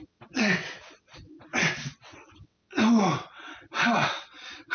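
A man's strained grunting breaths in a steady rhythm, one with each squat rep, about one a second. Each is a short voiced exhale that falls in pitch.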